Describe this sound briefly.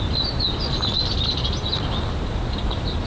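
Small songbirds chirping and twittering in quick runs of short, high notes, over a low background hum.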